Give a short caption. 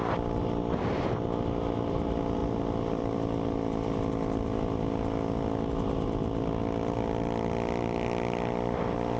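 Lifan 150cc air-cooled single-cylinder four-stroke pit bike engine running under way at a steady cruise.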